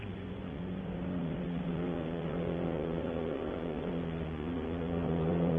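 An engine drone: a steady pitched hum that swells gradually, louder near the end.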